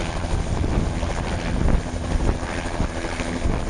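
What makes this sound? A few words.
helicopter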